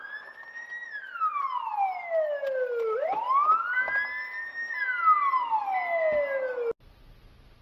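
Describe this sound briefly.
Police car siren in a slow wail.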